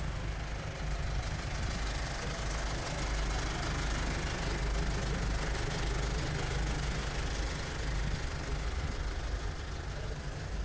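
A large engine idling with a steady low rumble.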